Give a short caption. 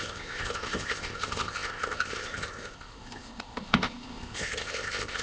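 Wire balloon whisk beating egg whites by hand in a stainless steel bowl: a fast, steady rattle of the wires against the metal, broken by a few brief pauses, as the whites are whipped into meringue.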